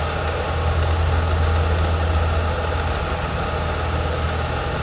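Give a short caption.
A vehicle engine idling, a low steady hum over a soft hiss.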